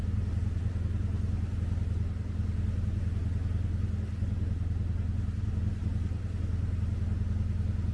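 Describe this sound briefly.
A river passenger boat's engine running at a steady cruise, a deep constant drone heard on board.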